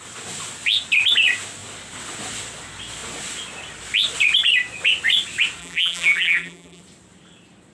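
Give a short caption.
Red-whiskered bulbul singing.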